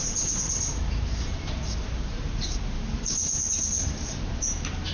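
Whiteboard marker squeaking across a whiteboard as lines are drawn. There are two strokes of under a second each, one at the start and one about three seconds in, with short squeaks in between.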